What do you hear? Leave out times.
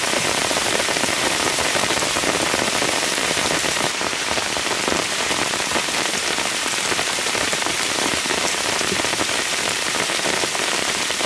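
Heavy rain falling steadily on a surface, an even, dense hiss.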